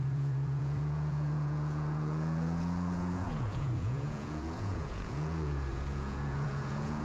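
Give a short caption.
Kawasaki 750 SXi stand-up jet ski's two-stroke twin engine running at speed.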